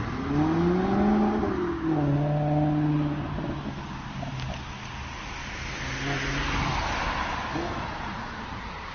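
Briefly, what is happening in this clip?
Car engine revving as it accelerates away.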